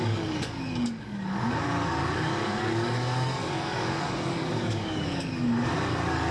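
Vehicle engine heard from inside the cab while driving, its pitch sagging and then climbing steeply twice as it pulls through the revs. A couple of short clicks about half a second in.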